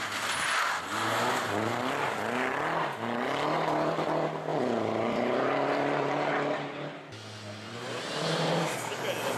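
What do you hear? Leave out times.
Rally car engine revving hard through corners, its pitch climbing and dropping with throttle and gear changes, with some tyre and gravel noise; the sound breaks off abruptly a few times where separate passes are joined.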